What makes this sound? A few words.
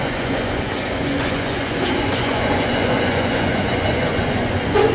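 freight train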